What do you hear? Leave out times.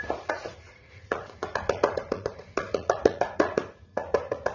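A Rottweiler puppy's claws clicking rapidly on a hard tiled floor in quick runs as it moves about.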